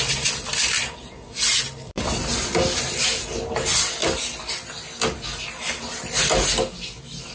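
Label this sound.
ladle and pot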